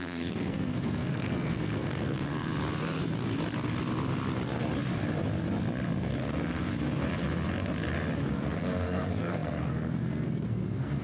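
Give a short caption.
Several motocross dirt bikes racing, their engines revving hard with the pitch climbing and dropping as riders open and close the throttle and shift gears.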